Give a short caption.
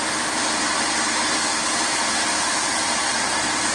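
Bulleid West Country class steam locomotive 34092 'City of Wells' standing with steam hissing loudly and steadily.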